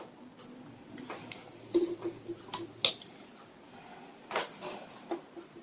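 Rigid heddle loom being worked through a pick: scattered faint clicks and taps as the heddle, pickup stick and shuttle are handled, the sharpest about two and a half seconds in.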